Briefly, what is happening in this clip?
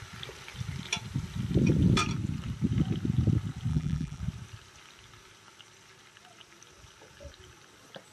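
Mutton trotters frying in oil in an aluminium pressure cooker, with a steady sizzle. A steel ladle stirs them, clicking and knocking against the bones and the pot many times.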